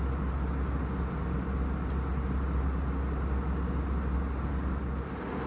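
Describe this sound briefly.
Steady cabin noise of an Airbus A320 airliner in flight: an even rush of airflow and engine noise over a deep rumble.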